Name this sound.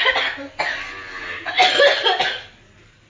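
cough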